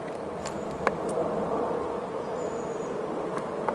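Grey squirrel feeding on bread on a window sill: a handful of sharp, irregular clicks and taps from its claws and teeth on the sill and food, over a steady background hiss. A brief thin high whistle sounds about two and a half seconds in.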